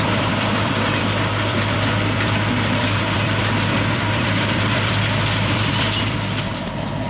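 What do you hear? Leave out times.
Small diesel locomotive of a narrow-gauge peat railway running steadily past.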